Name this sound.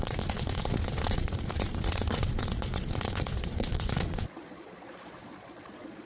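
brush fire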